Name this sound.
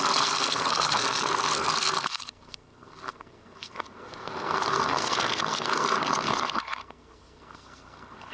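beads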